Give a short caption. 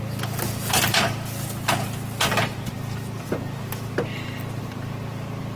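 Wooden blocks and board offcuts knocking against each other as they are set on the ground.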